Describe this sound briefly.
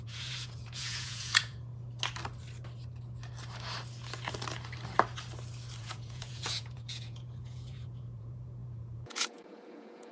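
Cardboard-and-paper packaging of an Apple Watch sport band being opened and handled.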